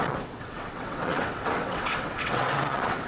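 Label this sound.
model train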